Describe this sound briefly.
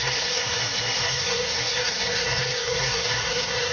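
CNC router spindle running at a constant speed with a steady whine while its small bit engraves a design into 3 mm cardboard.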